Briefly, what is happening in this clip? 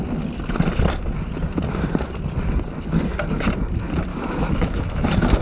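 Mountain bike descending a rough dirt and rock trail at speed: tyres running over the ground and the bike rattling, with irregular knocks from bumps and roots, and wind on the microphone.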